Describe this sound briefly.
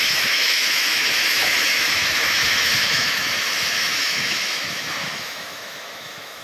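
C11 and C10 tank steam locomotives.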